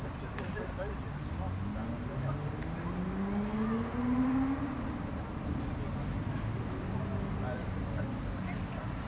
London, street life facing Royal Albert Hall
life ov Queens gate street
London, UK, 7 May 2011, 17:35